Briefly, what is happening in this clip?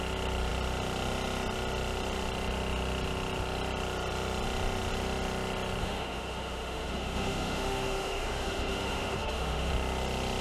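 A fishing boat's engine running steadily, a constant hum with a low rumble that doesn't change pitch.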